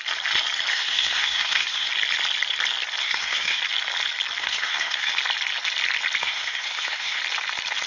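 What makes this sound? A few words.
frying food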